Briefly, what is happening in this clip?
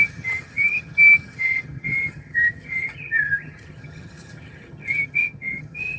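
A woman whistling a tune through pursed lips: a single clear tone stepping from note to note in phrases, with short pauses between them.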